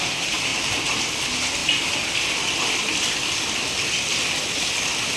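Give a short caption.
Hailstorm: a steady downpour of hail and rain on the ground and surfaces, with scattered sharper ticks of stones striking.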